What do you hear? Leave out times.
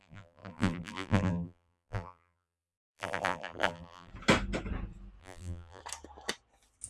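Kitchen cupboard door opening and closing, with a run of sharp knocks and clatter as dishes and glasses are moved about on the shelf.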